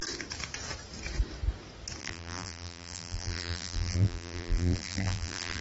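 Pigs grunting softly, several short low grunts in the second half, with faint crackling and rustling of straw.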